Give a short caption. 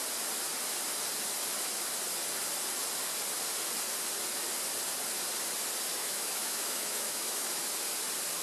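A steady, unchanging rush of running water, like a waterfall or stream.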